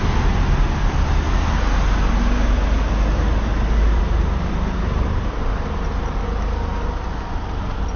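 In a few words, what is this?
vehicle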